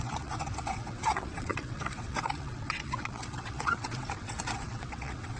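Irregular clicks and taps of wiring and a small plastic module being pushed back into an e-bike's battery compartment, over a steady low background noise.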